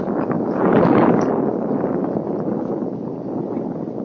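Steady rushing noise of a car's cabin picked up by a phone microphone over a video call, swelling briefly about a second in.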